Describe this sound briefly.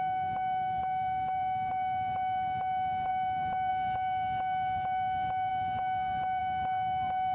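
Railway level-crossing warning alarm sounding continuously.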